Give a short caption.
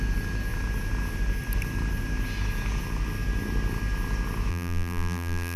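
Domestic cat purring steadily, a low rapid rumble from a relaxed cat being petted.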